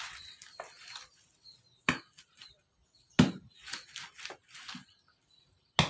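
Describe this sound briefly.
A long knife blade stabbed point-down into a sprouted coconut's fibrous husk and levered to split it away: about six sharp knocks with fibrous tearing and scraping between them.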